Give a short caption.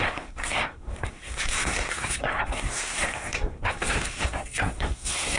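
Pages of a book being turned quickly one after another, a steady run of short papery flips and rustles.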